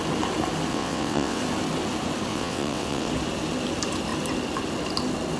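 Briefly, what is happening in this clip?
Cherry Coca-Cola poured from an aluminium can into a glass: a faint, steady stream of liquid running into the glass.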